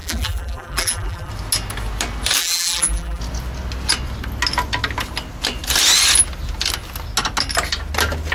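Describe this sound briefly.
Hand tools working on a GAZ-66 truck's V8 engine during a spark-plug change: many sharp metallic clicks and clinks.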